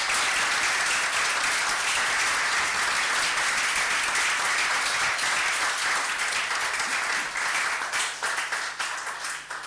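Audience applauding, a dense steady clapping that thins into scattered separate claps over the last couple of seconds and dies away near the end.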